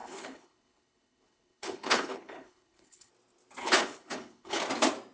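Small plastic bottles and containers clattering and knocking as they are set into plastic baskets and onto refrigerator shelves, in four short bursts.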